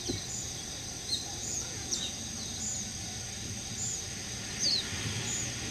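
Small birds chirping in short, high, repeated notes, over a faint steady high insect drone.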